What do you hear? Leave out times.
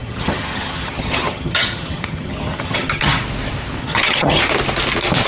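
Hands handling trading cards, plastic card holders and card boxes on a tabletop.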